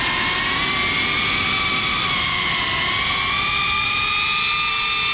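FPV quadcopter's brushless motors whining, the pitch rising slowly as the throttle changes, over a rough rushing noise picked up by the onboard GoPro.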